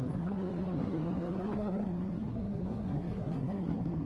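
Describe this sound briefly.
Automatic car wash equipment running, heard from inside the car: a loud, steady rushing noise with a low hum.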